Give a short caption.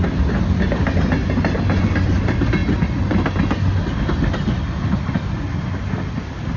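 Freight cars rolling past, their steel wheels clicking over the rail joints above a low rumble.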